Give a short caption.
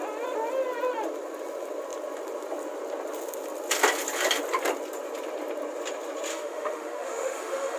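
JCB 3DX backhoe loader's diesel engine running steadily while loading earth into a tractor trolley.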